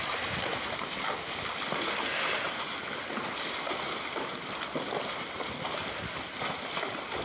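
Horse wading in a shallow creek: scattered soft splashes of its hooves in the water over a steady rush of running water.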